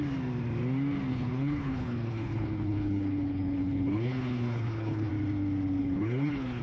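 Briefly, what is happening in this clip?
Vintage Yamaha two-stroke snowmobile engine, heard from the rider's seat, running at low speed with the throttle blipped up and down over and over and a few longer pulls that slowly fall back.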